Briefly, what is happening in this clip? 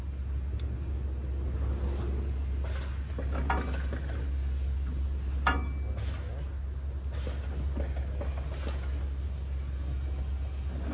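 Steady low rumble throughout, with a few sharp metal clanks and taps as the bike carrier's metal parts are handled and fitted.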